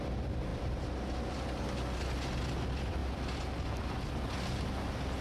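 Car driving along a gravel mountain road: a steady low engine and tyre rumble with road and wind noise.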